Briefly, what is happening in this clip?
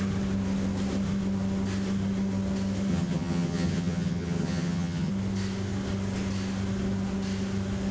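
Brine injector for meat running.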